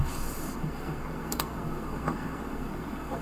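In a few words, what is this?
computer mouse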